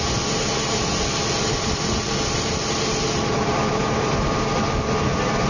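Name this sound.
air compressor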